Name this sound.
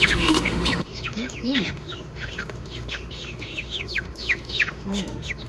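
chicken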